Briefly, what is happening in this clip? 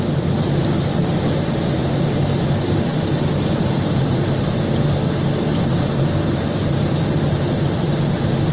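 Automatic induction brazing machine running steadily while it heats a copper submersible-motor rotor's end ring to brazing heat: an even drone and hiss with a thin high whine above it.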